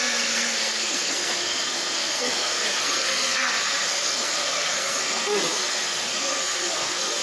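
Steady, loud rushing of air from a small electric blower, with faint voices under it.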